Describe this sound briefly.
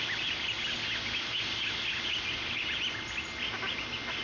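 A flock of young ducklings peeping continuously, many short high calls overlapping.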